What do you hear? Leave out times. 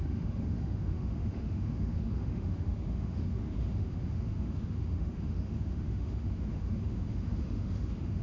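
Cabin noise of an Airbus A380 during takeoff and initial climb: the engines and the rushing air make a steady, deep rumble, heard from inside the cabin.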